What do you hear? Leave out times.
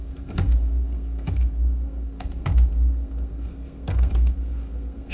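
Typing on a computer keyboard in irregular bursts of keystrokes, over a low steady hum.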